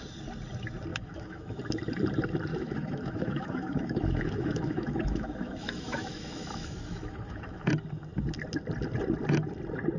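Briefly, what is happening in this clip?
Underwater sound through an action camera on a scuba dive.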